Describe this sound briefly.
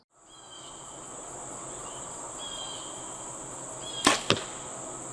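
A bow shot.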